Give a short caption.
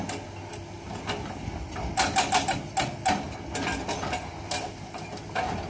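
Hydraulic rock breaker on a SANY SY215C excavator hammering hard rock in rapid, even blows.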